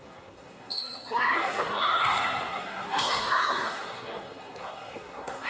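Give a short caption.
Basketball game in a gymnasium: the ball bouncing on the hardwood court among spectators' talk and shouts, with the hall's echo.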